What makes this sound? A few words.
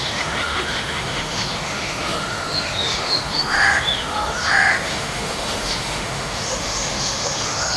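peacock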